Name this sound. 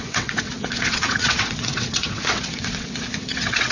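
parrot bathing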